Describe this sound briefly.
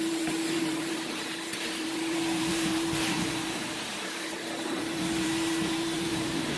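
Portable carpet extractor's vacuum motor running with a steady hum while the wand sucks water out of the carpet.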